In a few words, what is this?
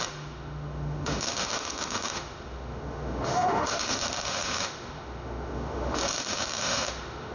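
MIG welder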